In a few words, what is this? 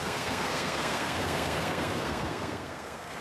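ocean waves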